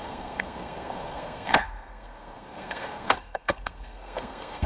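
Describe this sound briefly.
Broad axe hewing a board held upright on a wooden chopping block.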